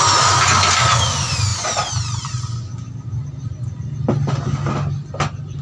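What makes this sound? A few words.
power tool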